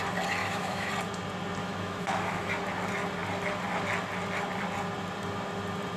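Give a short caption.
A spoon stirring milk and sugar in a pan, scraping around the pan, with several sharp taps against the metal, over a steady low hum.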